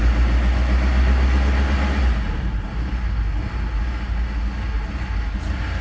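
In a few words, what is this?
diesel engine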